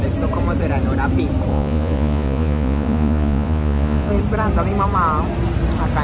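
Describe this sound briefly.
A woman talking over a steady low rumble.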